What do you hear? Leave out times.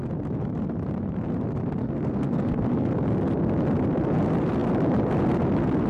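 Steady rushing wind and road noise of a car driving at speed, with wind buffeting the microphone.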